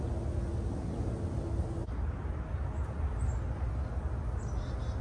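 Outdoor creekside ambience: a steady low rumble, a faint steady hum that stops about one and a half seconds in, and a few faint, short, high chirps like distant birds.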